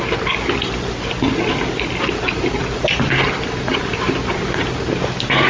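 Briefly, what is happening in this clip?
Close-miked chewing of a mouthful of bean stew and pork rib meat, with wet mouth clicks and occasional light clinks of a metal spoon in a glass bowl.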